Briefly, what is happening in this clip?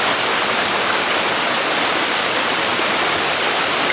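Steady, unbroken rush of water, an even hiss with no pauses or changes.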